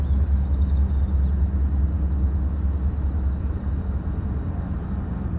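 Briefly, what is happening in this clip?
Outdoor ambience: a steady low rumble under a steady high-pitched insect drone.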